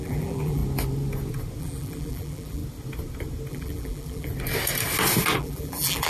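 A pen writing lightly on a paper sticker, with faint ticks. From about four seconds in, the glossy sticker sheet is handled and a sticker is peeled off, making loud irregular papery crackles and snaps.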